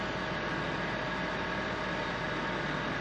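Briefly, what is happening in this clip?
A hearse's engine idling steadily with its newly replaced AC compressor running while the system is charged through the low-side manifold valve.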